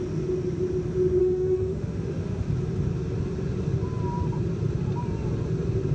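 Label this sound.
airliner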